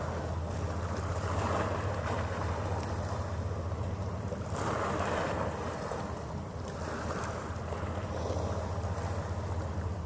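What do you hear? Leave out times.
Harbour water washing against the shore in slow, irregular swells, over a steady low hum.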